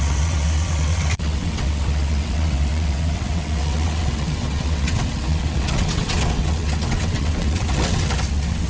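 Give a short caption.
Old Series Land Rover driving on the road, heard from inside the cab: a loud, steady low drone from the engine and drivetrain.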